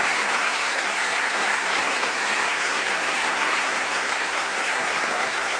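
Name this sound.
audience applause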